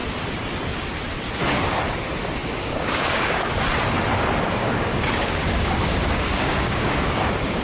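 Stormy sea: wind and heavy waves over a constant low rumble, with a stronger wave surge breaking every second or two.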